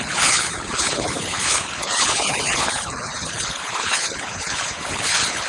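Small waves washing over shallow water at the shoreline, with wind buffeting the microphone. The noise is steady, with small swells in level.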